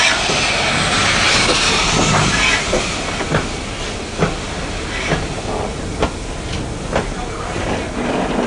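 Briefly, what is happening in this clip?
BR Standard Class 9F 2-10-0 steam locomotive pulling slowly away at close range.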